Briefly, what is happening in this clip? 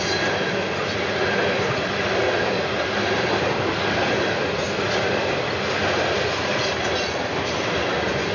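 Loaded CSX coal hopper cars rolling past close by: a steady, loud noise of steel wheels on the rails, with scattered sharp clicks.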